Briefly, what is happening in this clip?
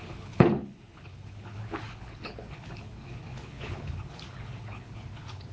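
Chewing and mouth noises of a person eating a burger.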